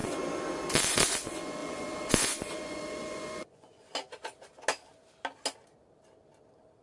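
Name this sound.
welder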